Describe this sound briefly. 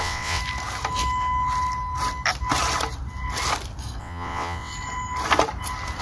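A small 1/18-scale electric RC crawler's 180-size motor and gears give a steady high whine as it creeps along. Its tyres make irregular crunches and snaps as they roll over dry leaves and twigs.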